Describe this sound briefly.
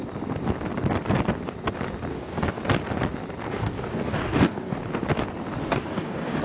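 Wind buffeting the microphone at the window of a moving passenger train coach, over the steady rumble of the train running on the rails, with scattered sharp clicks.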